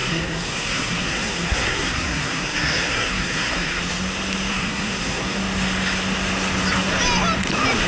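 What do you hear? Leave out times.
Jet ski engine running steadily under way.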